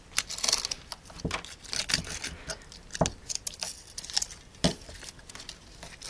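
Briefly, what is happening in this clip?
A knife cutting and tearing into a small speaker driver's paper cone and dust cap: irregular bursts of scraping, ripping and crinkling with clicks.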